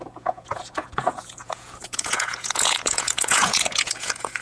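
A trading-card pack wrapper being torn open and crinkled by hand: scattered crackles that build to a dense crinkling about three seconds in, then ease off.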